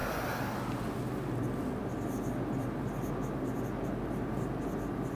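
Felt-tip marker writing on a whiteboard: a run of short, faint scratchy strokes over a low steady room noise.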